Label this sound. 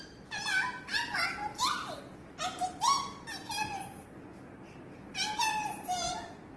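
meowing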